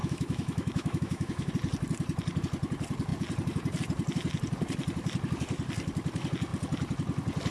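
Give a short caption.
Small fishing bangka's engine running steadily, a low, fast-pulsing drone that holds constant throughout.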